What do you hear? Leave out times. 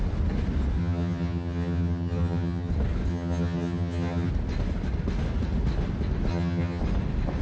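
Freight train rolling on the rails.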